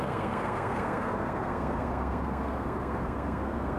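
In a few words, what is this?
engine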